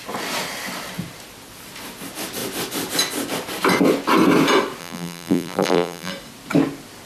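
Table knife scraping across a slice of bread while spreading it: a few short rasping strokes, the loudest between three and a half and four and a half seconds in.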